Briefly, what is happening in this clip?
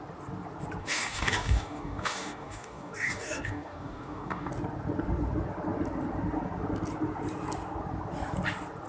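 Lego pieces being handled and fitted together on a hard floor: faint clicks and short scratchy rustles.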